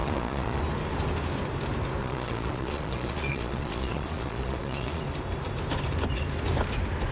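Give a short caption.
Electric mobility scooter running steadily along a wet, slushy path: a continuous motor hum and wheel rumble.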